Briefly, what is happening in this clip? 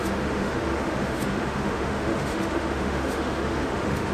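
Lasko 3733 box fan running steadily, pulling air through a MERV 8 furnace filter pressed against its back: an even rush of air over a low motor hum. Faint crackles of tissue paper being crumbled by hand come through now and then.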